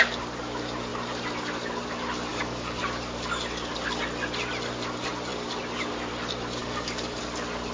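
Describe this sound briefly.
A flock of broiler chickens clucking and chirping.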